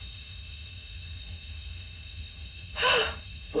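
Low room hum, then about three seconds in a woman's single short, sharp breath, a gasp, just before the weight reading is spoken.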